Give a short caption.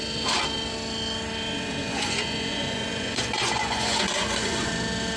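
Steady hum of a die-cutting press running idle, with scattered metallic clinks and rattles of stamped sheet-metal plates and the punched scrap strip being handled.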